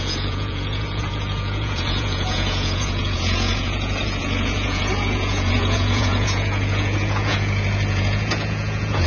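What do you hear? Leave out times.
Komatsu D20P bulldozer's diesel engine running steadily.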